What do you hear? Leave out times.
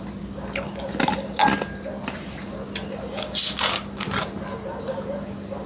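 A drink being mixed by hand.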